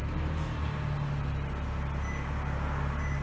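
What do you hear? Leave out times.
Dennis Trident double-decker bus's diesel engine running under way, heard from inside the passenger saloon.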